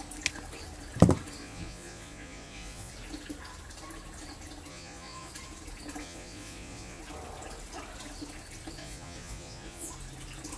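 Hand pruning shears snapping shut on a tiny plant sprout: a sharp click about a second in, with a lighter click just before it. Then faint small ticks from fingers handling the cut pieces, over a low steady hum.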